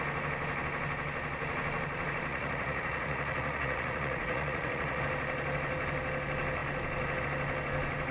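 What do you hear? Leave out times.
Scania DS9 8.5-litre six-cylinder rear-mounted turbo diesel of a Scania K92CR coach running steadily, heard from inside the passenger cabin.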